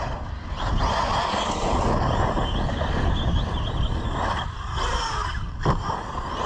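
Arrma Big Rock 6S RC truck driven hard over a dirt track: its brushless motor whines up and down under throttle and its tyres churn the loose dirt, with a low rumble of wind on the microphone. A sharp knock comes about five and a half seconds in.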